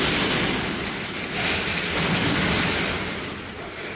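Cloth rustling as a pair of white trousers is handled and spread out close to the microphone, with one sharper flap of the fabric a little over two seconds in, then dying away.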